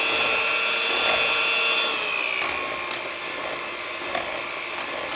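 Electric hand mixer beating cold heavy cream in a metal bowl: a steady motor whine that drops a little in pitch and loudness about one and a half seconds in, with a few light clicks.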